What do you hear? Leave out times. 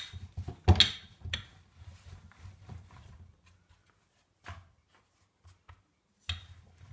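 Wooden rolling pin rolling out a stuffed radish paratha on a round wooden board: runs of low rubbing rolls broken by short pauses, with a few sharp knocks.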